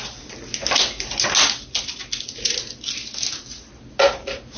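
Clear plastic parts bags of cooler mounting hardware crinkling and rustling as they are handled, in irregular crackles with the loudest about one and a half seconds in.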